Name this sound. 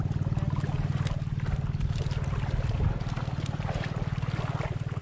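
engine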